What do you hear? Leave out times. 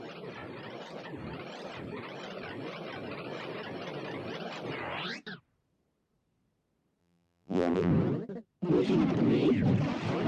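Heavily distorted, effect-processed audio.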